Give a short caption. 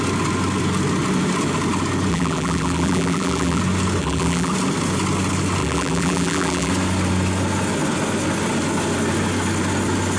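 Kubota DC-70 rice combine harvester running steadily as it cuts rice in a wet paddy: a low diesel engine drone under the noise of the working cutter and threshing machinery, the engine note wavering slightly.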